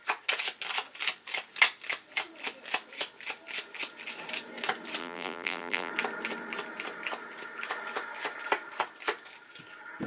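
A tarot deck being shuffled overhand, hand to hand: a steady run of card flicks, about three to four a second, stopping just before the end.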